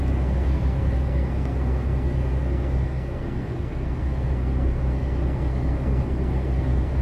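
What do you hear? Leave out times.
Steady engine drone and road noise heard inside a truck's cab while driving on a motorway.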